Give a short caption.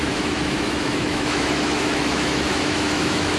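Steady car-plant machinery and ventilation noise.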